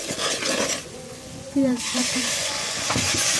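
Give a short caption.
Ground spices (coriander, cumin, turmeric, chilli powder) frying in oil in a cooking pot while being stirred.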